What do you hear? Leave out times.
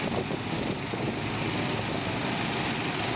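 Gasoline go-kart engines running, several at once, a loud steady drone.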